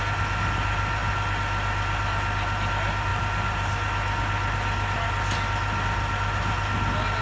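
Semi truck's diesel engine idling, a steady low hum with no change in speed.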